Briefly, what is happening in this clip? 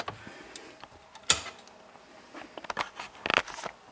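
Scattered clicks and knocks of a power plug and cord being handled and plugged into a variac.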